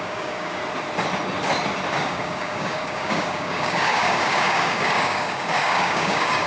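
BNSF freight train of autorack cars rolling past, with the wheels clicking over rail joints. The rolling gets louder in several surges in the second half.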